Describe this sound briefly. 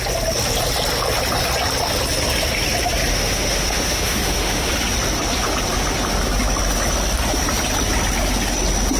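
Small garden water feature trickling steadily over artificial rocks.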